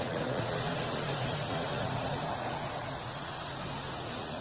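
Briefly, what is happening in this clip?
ATR 72 turboprop airliner's two engines and propellers running as it taxis: a steady drone with a low hum.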